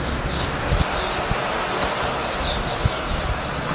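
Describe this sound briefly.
Outdoor field ambience fading in.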